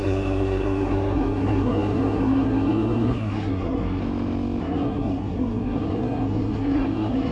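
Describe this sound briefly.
Honda CRF300L's single-cylinder four-stroke engine running as the bike is ridden.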